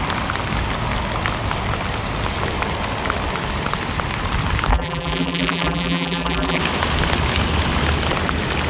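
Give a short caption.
Steady rain falling, with many scattered drops ticking sharply close to the microphone over a low rumble.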